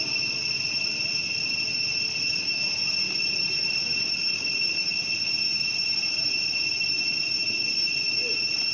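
Cicadas droning in a steady, unbroken high pitch.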